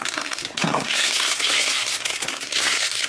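A pink crinkly plastic toy wrapper being pulled out of a clear plastic capsule and unwrapped by hand, crinkling in an irregular run of crackles with a few sharp clicks near the start.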